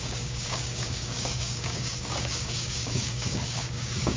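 Whiteboard eraser wiping across a whiteboard: faint, quick back-and-forth swishes in an even rhythm, over a steady low hum.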